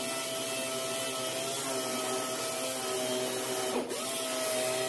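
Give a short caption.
Air-powered orbital sander running steadily on 150-grit paper, sanding body filler on a steel door panel: a constant whine over a hiss of air.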